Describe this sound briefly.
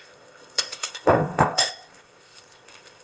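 Metal spoon clinking and scraping against a bowl in a run of sharp clinks as corn kernels are scooped into a stainless steel sauté pan.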